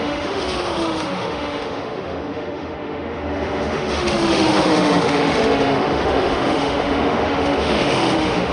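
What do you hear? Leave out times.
A pack of NASCAR Cup Series stock cars running flat out, their V8 engines a continuous drone that drops in pitch as each group sweeps past.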